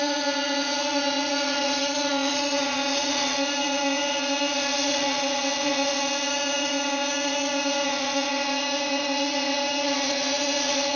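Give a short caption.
HTP Pro Pulse 200 running pulsed MIG on aluminum with .035 in 4043 wire in synergic mode, holding one continuous bead. The arc's pulsing gives a steady, loud pitched buzz with a crackling hiss over it.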